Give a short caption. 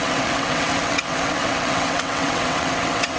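Steady drone of the flash-butt welding truck's engine and power unit running, with occasional sharp metallic clinks of tools on the rail.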